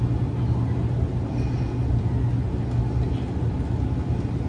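A steady low rumbling hum with no distinct events.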